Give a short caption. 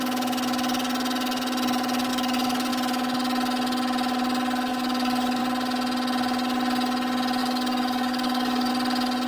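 Small milling machine running steadily while a dovetail cutter cuts into a metal block, a constant machine hum with many overtones.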